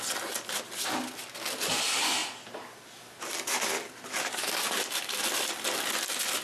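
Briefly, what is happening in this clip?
Paper coffee filter rubbing and crinkling against a metal CPU water block as old thermal paste is wiped off with isopropyl alcohol, in irregular rustling strokes.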